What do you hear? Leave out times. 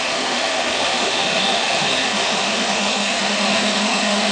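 Eurocopter Esquilo helicopter on the ground, running up: turbine whine and rotor noise rising steadily in pitch and loudness as the main rotor gathers speed.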